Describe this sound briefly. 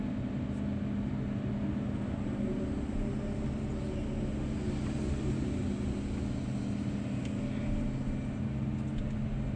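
Kobelco SK250-8 excavator's diesel engine running steadily under digging load, heard from the cab, with faint whines that rise and fall as the hydraulics work the boom and bucket.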